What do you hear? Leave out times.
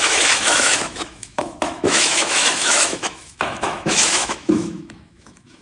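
Wide steel spatula mixing wood-dust filler paste and scraping it across an oak parquet floor to fill the seams.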